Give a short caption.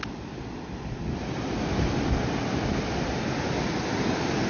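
Ocean surf breaking and washing up the beach, with wind buffeting the microphone: a steady rush.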